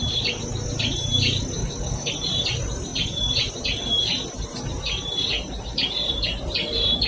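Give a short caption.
A bird chirping over and over.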